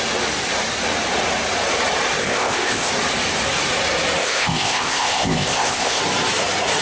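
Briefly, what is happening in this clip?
Pressure-washer lance spraying a continuous jet of water onto a van's bodywork, rinsing off the foam: a steady, loud hiss that swells a little as the spray moves over the panels.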